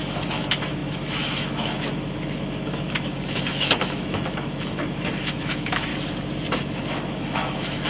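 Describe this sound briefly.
Boat engine running steadily, with crabs knocking and clattering on a stainless steel sorting table.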